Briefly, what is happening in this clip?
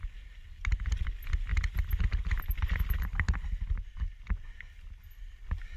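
Action camera rattling loudly in its mount while a mountain bike rides fast down a rough trail: a constant clatter of rapid, irregular clicks and knocks over a heavy low rumble from the bumps.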